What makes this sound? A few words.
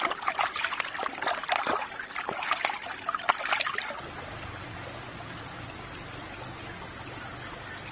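water splashing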